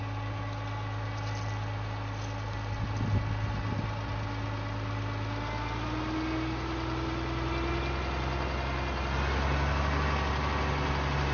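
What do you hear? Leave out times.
International 955 XL tractor's diesel engine running as it drives along.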